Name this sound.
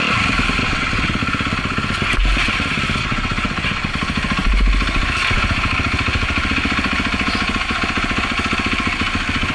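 dirt bike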